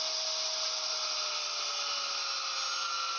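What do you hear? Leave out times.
Electric angle grinder with a thin cutting disc cutting through a 4 mm steel plate. It gives a loud, steady hiss of the disc in the metal over the motor's whine, which drops a little in pitch as the disc bears into the cut.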